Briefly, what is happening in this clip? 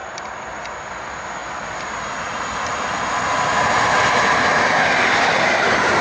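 An electric multiple-unit train approaching and running through the station without stopping.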